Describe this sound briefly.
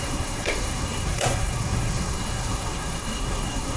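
Boneless chicken pieces in a red chilli masala sizzling steadily in a nonstick frying pan on a gas flame.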